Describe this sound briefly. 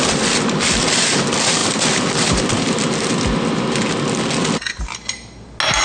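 Plastic bread bag crinkling and rustling as it is handled.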